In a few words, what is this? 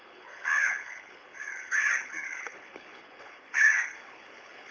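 crow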